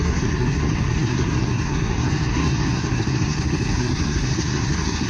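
Power tiller's single-cylinder diesel engine running steadily under load with an even, rapid chug, driving its rotary tiller blades through dry soil.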